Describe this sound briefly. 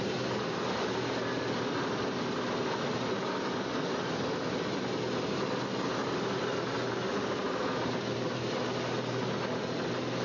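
A boat's engine running steadily under way, with a constant rush of wind and water over it.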